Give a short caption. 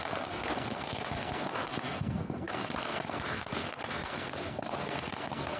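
Firecrackers packed into a burning New Year's effigy going off in a dense, unbroken string of sharp bangs and crackles.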